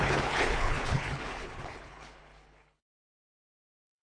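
Audience applauding, fading away over about two and a half seconds and then cut off to dead silence.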